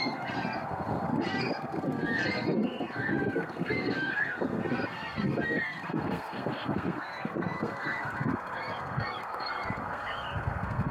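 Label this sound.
birds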